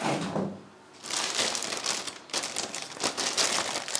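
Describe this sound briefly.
Plastic bag crinkling and foam packing rustling as a boxed mini PC is unpacked by hand.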